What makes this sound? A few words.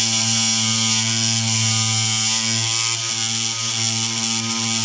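oscillating multi-tool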